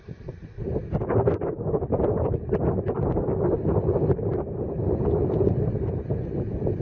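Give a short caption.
Wind buffeting the camera microphone in rough, gusting rumbles.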